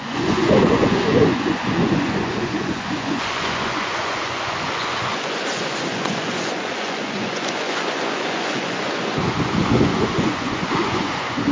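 Outdoor wind: a steady rushing noise with gusts buffeting the microphone, starting about half a second in and rising again near the end.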